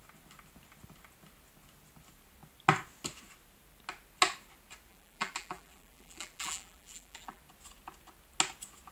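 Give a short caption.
Scattered sharp clicks and light plastic knocks from a hand screwdriver working screws into the plastic cyclone assembly of a Dyson DC37 vacuum cleaner.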